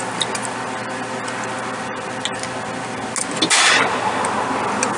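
Eating a Subway sandwich close to the microphone: soft mouth clicks and smacks, then one short, loud bite into the sandwich a little before four seconds in.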